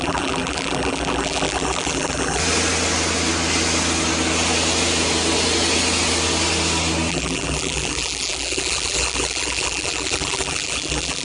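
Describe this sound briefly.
Hot-water carpet extraction machine running steadily: a constant motor and vacuum drone, with the hiss of the wand spraying hot water into the carpet and sucking it back up.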